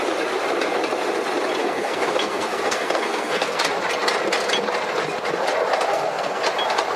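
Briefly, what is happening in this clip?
Narrow-gauge 1883 Hunslet steam locomotive and its train running, heard from the engine's tender: a steady rumble of wheels on rail, with sharp clicks over the rail joints and points.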